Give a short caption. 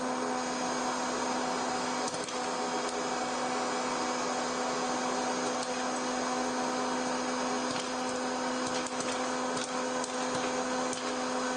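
Snoopy Popcorn Push Cart hot-air popcorn machine running.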